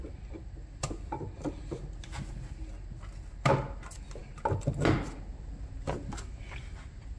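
Tools and motor parts being handled on a workbench: scattered light clicks and knocks, with two louder sharp knocks about three and a half and five seconds in.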